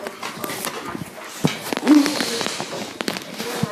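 Several sharp knocks and clicks, with a short dog whimper about two seconds in.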